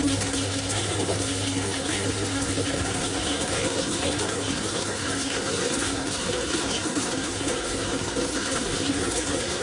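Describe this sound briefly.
Aquarium filter running: a steady trickle and splash of water falling back into the tank, over a low steady hum.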